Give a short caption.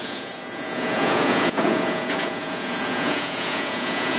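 Mazak Space Gear 48 CNC laser cutter running: a steady loud hiss with a couple of faint steady whine tones.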